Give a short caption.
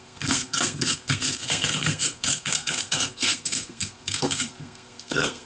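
Hands working on a small portable radio speaker's parts.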